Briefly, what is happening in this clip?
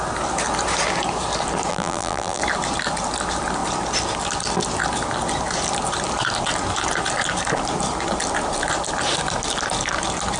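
Bichon Frise dog eating soft tofu steak from a ceramic plate: irregular wet licking, smacking and chewing, with the tongue and teeth clicking against the plate. A steady faint hum sits underneath.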